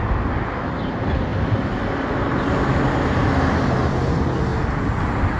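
Automated side-loader garbage truck running while its hydraulic arm lifts a wheelie bin and tips it into the hopper: a steady low rumble, with a faint engine tone rising under load through the middle.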